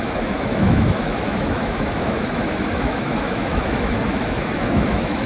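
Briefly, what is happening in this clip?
Ocean surf washing over the tide-pool rocks, a steady rush, with gusts of wind buffeting the microphone now and then.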